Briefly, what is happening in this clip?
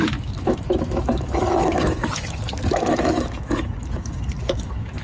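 A few scattered knocks and clatter.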